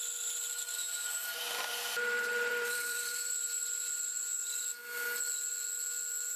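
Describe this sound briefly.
Bandsaw running with a steady motor hum, its blade cutting a 10-inch log of blue-stained pine square. The hiss of the blade in the wood starts and stops many times as the log is fed through and turned between cuts.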